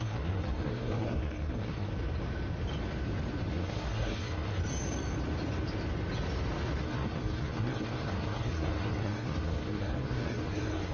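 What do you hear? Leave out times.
Freight train wagons rolling past at close range: a loud, steady rumble and rattle of steel wheels on the rails, with a thin steady high tone over it.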